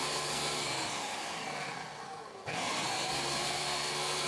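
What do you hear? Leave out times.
Countertop blender puréeing leek and potato soup with cream.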